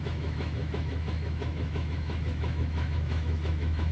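A steady low mechanical hum with a faint, fast, even clatter over it.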